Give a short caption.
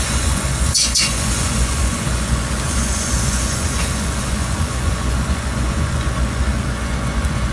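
Steady low rumble of a gas stove burner under a mesh grilling tray.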